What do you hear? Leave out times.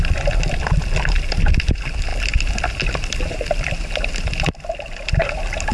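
Muffled underwater water noise heard through a snorkeler's action-camera housing: a low sloshing rumble with many scattered clicks and pops.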